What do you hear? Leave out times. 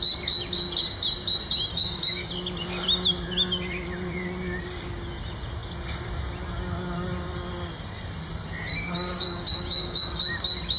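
Common kingfisher calling to its mate.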